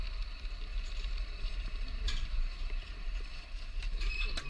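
Zip line trolley pulleys running on the steel cable, creaking and squealing, with a sharp click about two seconds in and a short rising squeal and knock near the end. A low wind rumble sits on the microphone underneath.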